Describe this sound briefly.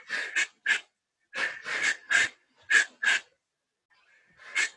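A person's sharp, hissing breath exhales in quick runs of three to five, breathing out with each punch of a shadowboxing combination.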